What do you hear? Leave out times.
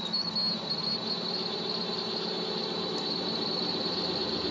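Metal lathe running steadily while a tool bit turns down a welded steel CV joint axle shaft.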